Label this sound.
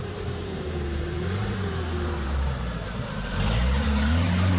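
car engine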